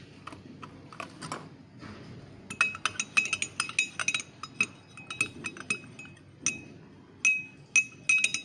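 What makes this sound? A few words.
glass stirring rod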